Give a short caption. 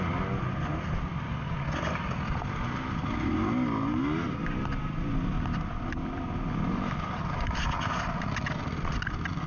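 Dirt bike engines revving up and down again and again, with scraping and clatter as sticky clay is dug by hand out of a mud-packed front wheel and fork.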